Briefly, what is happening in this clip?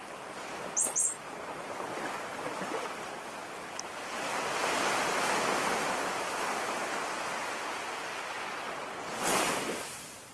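Ocean surf washing in and out in slow swells, with a few short, very high bird chirps.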